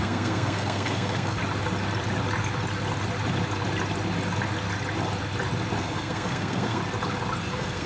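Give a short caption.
Bosch WAT28370GB washing machine in its final rinse: the drum turns and water sloshes and splashes around the laundry, over a steady low hum.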